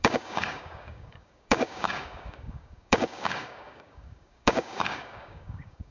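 AR-style carbine fired four times in single shots, about a second and a half apart, each shot trailing off in an echo that dies away over about a second.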